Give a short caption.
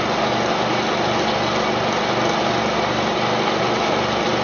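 16mm film projector running a film loop: a steady mechanical whir with a fast, even pulse.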